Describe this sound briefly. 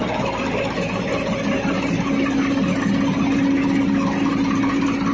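Diesel engines of a Ford 3600 tractor and a JCB 140 crawler excavator running together as the excavator's bucket pushes the stuck tractor through mud.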